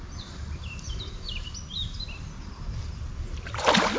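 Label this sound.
fish splash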